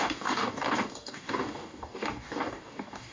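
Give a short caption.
Plastic seed packet crinkling and rustling as a hand rummages inside it, in short, irregular crackles.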